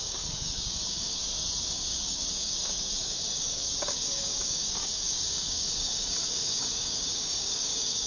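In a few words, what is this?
cicada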